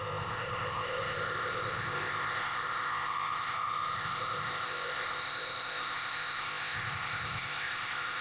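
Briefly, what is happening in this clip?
X2 mini-mill spindle running while center drilling a metal block: a whine that rises in pitch as the motor comes up to speed, holds steady and high.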